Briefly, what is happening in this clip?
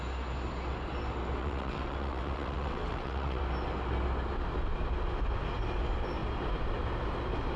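GO Transit commuter train passing.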